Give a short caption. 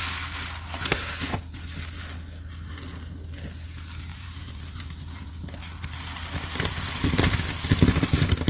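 Gloved hands squeezing and working sponges loaded with cleaning paste and scouring powder: soft wet crackling and squishing of foam that comes and goes in waves.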